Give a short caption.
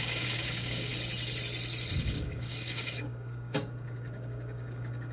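Drill press running with a steady low hum while a twist drill bit cuts through fully heat-treated knife-blade steel, at a spot softened beforehand by friction heating.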